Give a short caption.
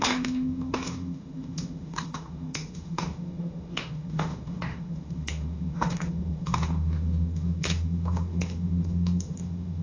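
Brittle flakes of dry pink Lux soap snapped and crumbled between the fingers, the thin shards cracking and clicking irregularly as they break and drop onto the pile, at times in quick clusters. A faint low hum sits underneath.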